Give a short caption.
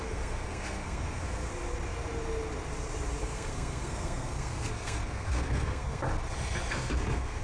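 JR West 201 series commuter train's thyristor chopper control whining inside the car over the rumble of wheels on rail. Its tone falls steadily as the train slows for the station.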